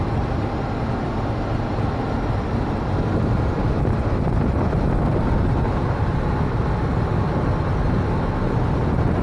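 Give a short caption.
Steady road noise inside a moving vehicle's cabin.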